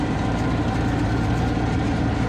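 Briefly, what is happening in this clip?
Tractor engine running steadily under load, driving a round baler through its PTO shaft while it picks up hay: an even, constant hum with no change in speed.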